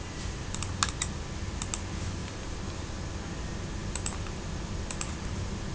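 Computer mouse clicking: about six short, sharp clicks, most heard as a quick press-and-release pair, spaced a second or so apart, over a faint low hum.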